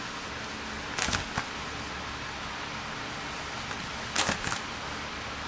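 Plastic-sleeved binder pages being turned: two short rustles, about half a second in and again about three seconds later, over the steady hum of an electric desk fan.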